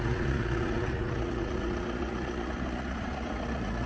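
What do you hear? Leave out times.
JCB 531-70 telehandler's four-cylinder diesel engine running steadily at an even, low speed.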